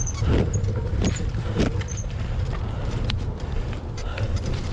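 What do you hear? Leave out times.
Full-suspension mountain bike ridden along a bumpy dirt trail: a steady low rumble of tyres and wind on the microphone.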